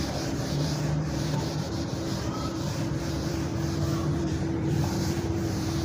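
Steady background hiss with a low, even electrical hum; no distinct knocks or strokes.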